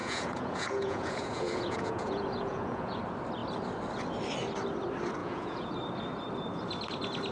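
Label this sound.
bird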